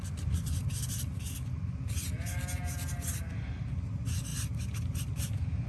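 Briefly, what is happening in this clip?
Felt-tip marker writing on cardboard: a run of short scratchy strokes as letters are written.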